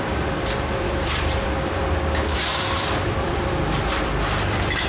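Steady low hum with a faint steady tone under it, and a few light clicks and rustles of things being handled, with a brief rustling hiss about two and a half seconds in.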